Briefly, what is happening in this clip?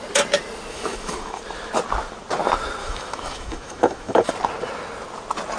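Honeybees buzzing around an open hive.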